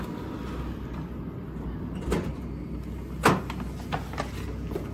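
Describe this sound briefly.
A vending machine's pickup flap being pushed open and a plastic snack packet taken out.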